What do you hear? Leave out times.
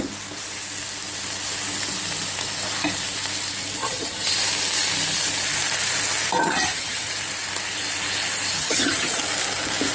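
Chicken pieces in soy and oyster sauce sizzling in hot oil in a wok, stirred with a spatula that scrapes and clicks against the pan.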